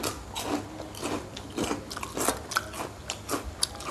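Crunching and chewing of crisp fried papad close to the microphone: a string of sharp, crisp crunches, about three or four a second, irregularly spaced.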